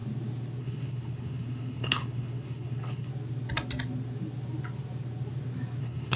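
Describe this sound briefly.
Sparse computer keyboard and mouse clicks during copy-and-paste editing.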